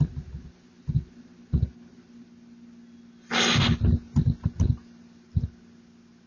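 Scattered keystrokes on a computer keyboard, heard as low thumps: single taps about a second apart, then a quick cluster about three to four seconds in with a short breathy rush of noise, then one last tap. A steady low hum runs underneath.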